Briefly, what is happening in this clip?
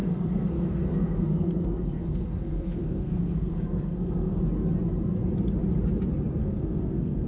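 Steady low rumble of an Airbus A319 taxiing, heard from inside the cabin: engine noise and the rolling of the wheels, with a few faint ticks and knocks.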